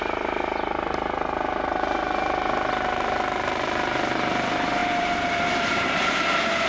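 Eurocopter AS365 Dauphin helicopter flying close by: rapid rotor-blade chop over a steady whine from its turbines and Fenestron tail fan, the whine sliding slowly lower in pitch.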